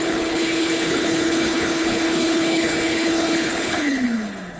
Sound effects > Other mechanisms, engines, machines
MACHMisc-Samsung Galaxy Smartphone, CU Shopvac, Turn On, Run, Off Nicholas Judy TDC
A shopvac turning on, running and turning off.